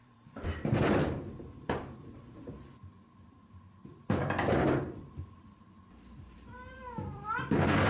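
A wood-and-paper shoji sliding door rattles and knocks three times as a cat paws and jumps at it. The bangs come about half a second in, near the middle and near the end. A cat meows once with a wavering pitch just before the last, loudest bang.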